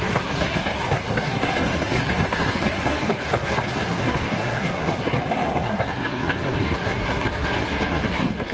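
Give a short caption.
A freight train's wagons, mostly open gondola cars, rolling steadily past, their wheels knocking rhythmically over the rail joints. A steady high-pitched whine rides over the rumble.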